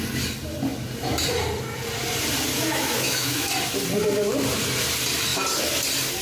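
Metal spatula stirring and scraping fenugreek greens frying in a metal kadai: a steady sizzle with scattered scrapes and knocks of the spatula against the pan.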